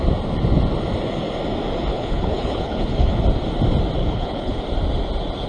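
Heavy ocean surf washing and breaking against a rock ledge, a continuous churning roar that swells and eases slightly, with wind buffeting the microphone.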